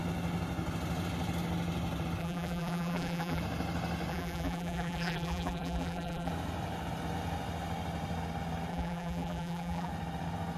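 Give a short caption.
Yanmar rice combine harvester running steadily while harvesting, a constant engine hum that grows gradually fainter as the machine moves away.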